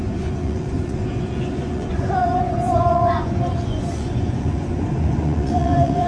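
Steady low machinery rumble heard inside a passenger submarine's cabin, with a faint steady hum that stops about halfway through.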